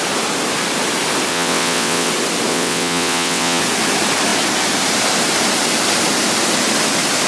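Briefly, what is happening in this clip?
A tall waterfall pouring onto rocks.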